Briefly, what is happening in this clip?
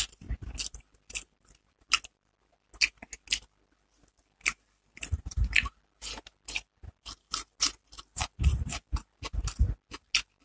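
Close-miked eating sounds of a person eating rice and fish by hand: chewing and wet mouth smacks in quick, irregular clicks, with fingers now and then mixing rice on a steel plate.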